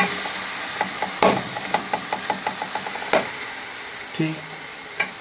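Metal spoon stirring chicken mince in an aluminium karahi, scraping and knocking against the pan: four sharp knocks, about one every two seconds, with lighter clicks between them and a faint sizzle of the mince frying.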